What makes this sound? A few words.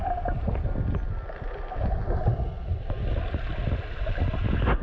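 underwater water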